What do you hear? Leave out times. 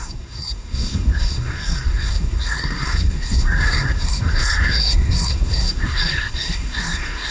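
A flock of geese honking, many overlapping calls in quick succession over a low rumble.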